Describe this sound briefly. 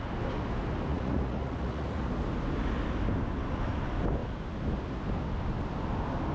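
City street ambience: road traffic passing along a busy road, with wind buffeting the microphone.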